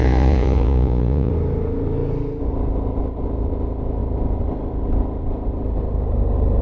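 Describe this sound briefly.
KTM 1290 Super Adventure S V-twin engine running under way on the road, heard from the bike.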